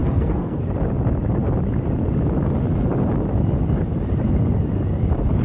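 Wind buffeting the microphone on a moving motorcycle, mixed with the bike's running and road noise: loud and steady.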